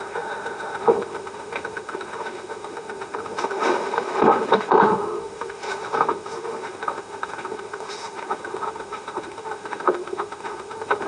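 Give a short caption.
A small motor vehicle's engine running steadily while moving over cobblestones.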